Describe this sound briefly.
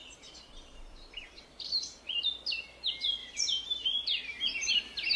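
Birds chirping.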